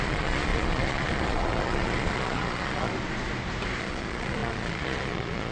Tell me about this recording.
"Jour du Printemps au marché aux temps du COVID19" Soundwalk, Saturday March 21th 2020. First Spring day at the Piazza Madama Cristina open market at San Salvario district, Turin. Eleven days after emergency disposition due to the epidemic of COVID19. Start at 10:12 a.m. end at 10:41 a.m. duration of recording 29’49”, The entire path is associated with a synchronized GPS track recorded in the (kmz, kml, gpx) files downloadable here: